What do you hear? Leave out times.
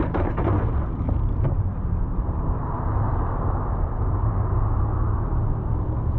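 BMX bike riding a concrete skate park ramp: tyre roll swelling and fading as it passes.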